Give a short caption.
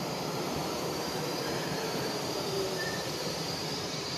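Metro subway train pulling into an underground station: a steady rumble of wheels on rail with faint squealing tones, easing as it slows to a stop.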